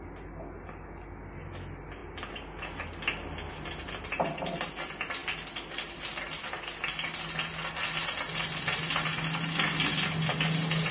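Mustard seeds spluttering in hot oil in a kadai: a sizzle full of small crackling pops that starts sparse and grows denser and louder from about halfway, as the seeds begin to burst.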